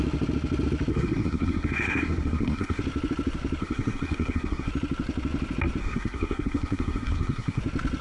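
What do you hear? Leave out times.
Dirt bike engine running steadily under way.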